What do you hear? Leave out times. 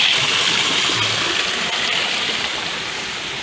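Small waterfall splashing down artificial rock boulders: a steady rush of falling water.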